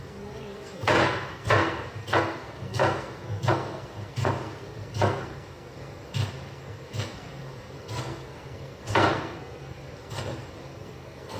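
Kitchen knife chopping tomato on a cutting board: a run of sharp knocks against the board, about one and a half a second, then slower, more spaced cuts.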